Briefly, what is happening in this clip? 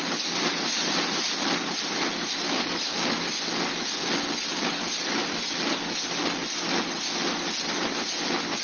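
The 1933 Burmeister & Wain diesel engine of the H.C. Ørsted power station running: a steady mechanical din with an even, rapid pulse and a high hiss.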